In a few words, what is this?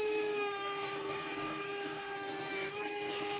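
router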